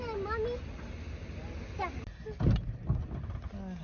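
A car door shutting with a single heavy thud about two-thirds of the way through. A child's high, gliding voice is heard near the start.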